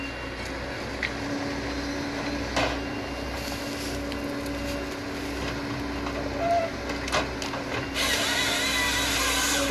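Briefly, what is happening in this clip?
A Hitachi ZX138MF-5G forestry excavator runs steadily under hydraulic load while its Kesla 25RH harvester head feeds and processes eucalyptus stems. Repeated clacks and knocks come from the head.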